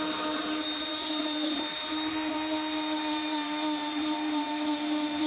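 Electric orbital sander running steadily as it sands fibreglass on a surfboard, a constant motor hum with the hiss of the pad on the glass. The edges around the stripped repair area are being sanded level before filler goes on.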